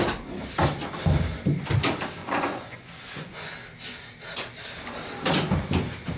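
A busy run of knocks, thumps and rustles, about a dozen sharp strokes, from a person moving about and handling things close to the microphone.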